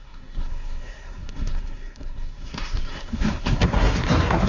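A bicycle on a gravel trail: tyres crunching, the bike rattling and low wind rumble on a bike-mounted action camera. Louder scraping and knocking fills the second half.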